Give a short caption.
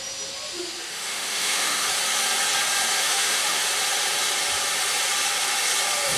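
Steam locomotive hissing steam while passenger coaches roll slowly past on the rails.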